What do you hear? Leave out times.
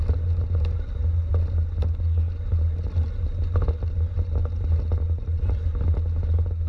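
Mountain bike rolling downhill over cobblestones, picked up through the handlebars: a heavy steady low rumble with constant clattering and rattling from the rough stones.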